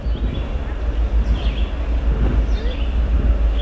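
A small bird chirping, short falling chirps about once a second, over a low steady rumble. A sharp click at the very start.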